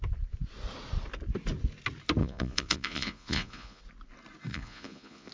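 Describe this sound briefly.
Handling noises aboard a plastic kayak: irregular knocks, clatters and rustles as a landing net holding a trout is lifted in over the hull and the fish is unhooked with pliers.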